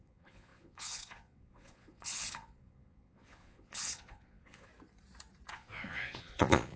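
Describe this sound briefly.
A socket ratchet turning an LQ9 V8's crankshaft over by hand, to bring the lifters up.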